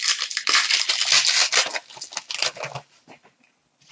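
Foil wrapper of an Upper Deck Artifacts hockey card pack being torn open and crinkled by hand: about three seconds of dense crackling, then a few faint clicks as the cards are handled.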